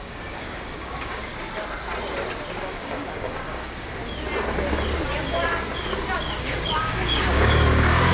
New Taipei City, Taiwan - Traditional markets